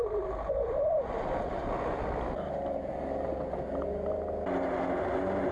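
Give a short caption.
Engines of lifted off-road 4x4s on big tyres revving up and down as they push through deep snow, wheels spinning.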